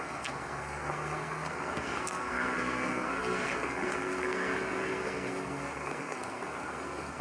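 A motor vehicle's engine drones, swelling through the middle and easing off toward the end, under a few faint clicks from chewing.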